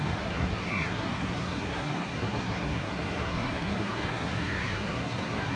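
Pacific Ocean surf breaking on a sandy beach, a steady unbroken wash. A few faint short high calls rise over it, once about a second in and again near the end.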